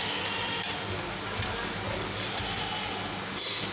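Small clicks and rustles from a computer power supply's wire bundle and connector being handled, with a short louder rasp near the end. A faint steady low hum runs underneath.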